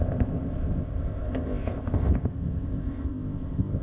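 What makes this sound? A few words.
wheel loader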